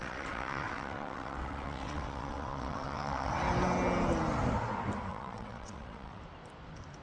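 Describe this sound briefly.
Roadside traffic noise.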